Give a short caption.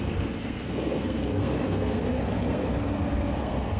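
Steady low background rumble with a faint hiss and a few faint clicks.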